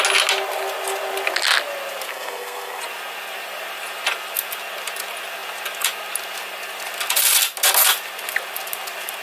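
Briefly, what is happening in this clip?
Scattered sharp metallic clicks and knocks of front brake parts being handled and fitted: new pads pushed into the caliper carrier and the caliper put back over the disc.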